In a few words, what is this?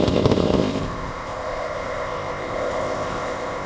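chainsaw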